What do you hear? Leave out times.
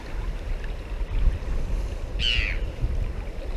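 Shallow water sloshing and splashing around the legs and hands of someone wading and feeding out a set net, over a low rumble.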